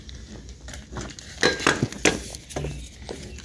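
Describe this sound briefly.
A few short, sharp metallic clicks and clinks of engine-bay parts being handled by hand.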